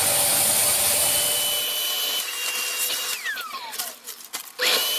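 Vacuum cleaner running with its hose on the valve of a vacuum storage bag, drawing the air out of a packed sail. About three seconds in, the motor winds down with a falling whine. It starts up again about four and a half seconds in.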